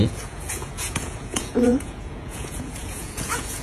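A toddler's short vocal sounds, one at the start and another near two seconds in, with a few faint clicks in between in a quiet room.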